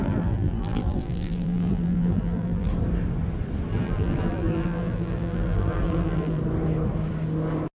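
A steady engine hum holding one low pitch throughout, over a rough low rumble.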